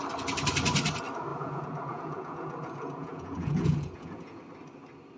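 Nicem cutlery polishing machine running with a steady mechanical hum and a brief burst of rapid rattling about half a second in. About three and a half seconds in there is a knock, after which the machine's sound drops away sharply.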